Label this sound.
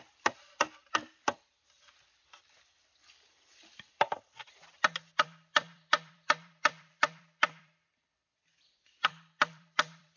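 bamboo knocking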